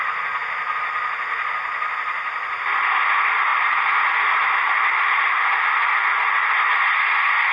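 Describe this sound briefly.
Sound-chip recording of the Prototype Deltic's Napier Deltic diesel engines idling, played through the model locomotive's small speaker.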